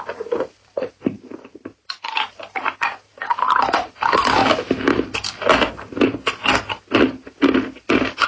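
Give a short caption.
Hard, clear ice cubes bitten and crunched between the teeth, close to the microphone.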